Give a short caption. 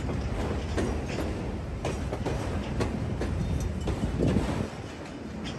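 Freight train of autorack cars rolling past, a steady rumble with the clatter and clicks of steel wheels over the rail joints.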